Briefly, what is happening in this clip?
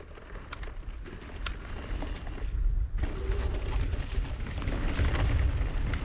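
Santa Cruz Bullit e-mountain bike descending a dirt forest trail: tyres rolling over dirt and roots with steady rattling and clicking from the bike.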